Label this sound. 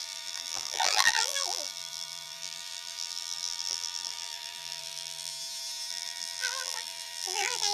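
electric clipper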